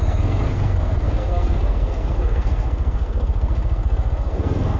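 GPX Demon GR165R sport bike's single-cylinder engine running as it is ridden slowly in second gear, under a steady heavy low rumble.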